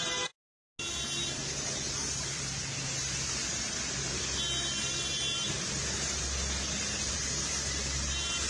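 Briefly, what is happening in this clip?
Street traffic on a wet road.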